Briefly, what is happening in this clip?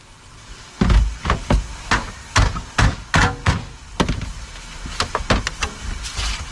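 Repeated hand-tool strikes on steel roof flashing as its edge is worked down against a corrugated metal roof. There are scattered heavier knocks.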